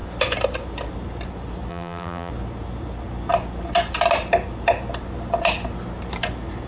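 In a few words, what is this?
hand tool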